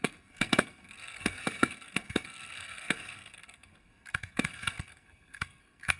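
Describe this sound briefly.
Fireworks show: aerial shells bursting in a rapid, irregular series of sharp bangs. Two stretches of steady hiss come from ground fountains burning.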